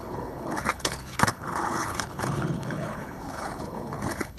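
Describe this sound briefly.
Skateboard wheels rolling on rough asphalt, with repeated sharp tail pops and landing slaps, and stretches of the board grinding along a low flatbar during frontside noseslide attempts.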